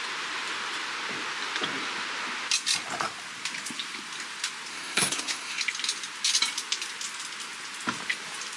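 Wood fire crackling in a small wood-burning stove: irregular sharp crackles and pops over a steady hiss, the crackles starting about two and a half seconds in.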